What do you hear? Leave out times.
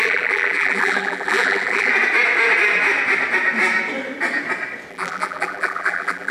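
Hand-held duck calls blown in competition, mimicking a live duck: strings of quacks, some drawn out and some in fast chattering runs.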